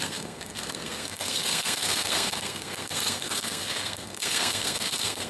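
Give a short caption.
Kindling fire of dry oak leaves and twigs crackling and popping as it catches, with the rustle and crunch of dry leaves and sticks being pushed into it by hand.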